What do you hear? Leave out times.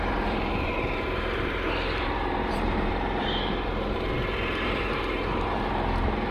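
A motor on a small fishing boat running steadily with an even hum, and water sloshing against the hull.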